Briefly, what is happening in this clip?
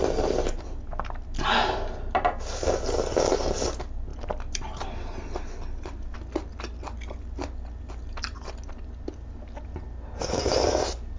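Person slurping spicy ramen noodles with soft tofu in several long slurps, with wet chewing and small clicks of the mouth between them.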